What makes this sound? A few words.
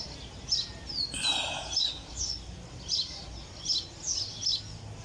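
birds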